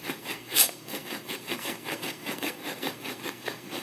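A small dog digging with its front paws at carpet against a box. Its claws scratch in quick repeated strokes, about three or four a second, with one louder stroke about a second in.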